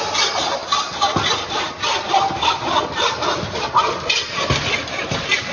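Hand metal shears working the edge of a curved aluminium sheet panel: a run of short, sharp metallic snips and clicks, a few each second.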